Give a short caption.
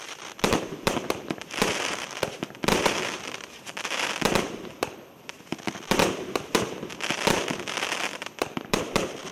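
P8081 'Kosmicheskaya Bitva' 36-shot, 1.25-inch fireworks cake firing in sequence: a loud, continuous run of sharp launch reports and bursts, often close together.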